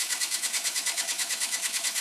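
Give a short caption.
Weeden No. 14 toy steam engine running smoothly at speed, its exhaust giving a fast, even chuffing beat with a hiss of steam.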